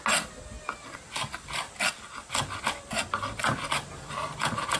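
Kitchen knife chopping green beans on a wooden cutting board: sharp, irregular taps of the blade striking the board, about two a second, the loudest just after the start.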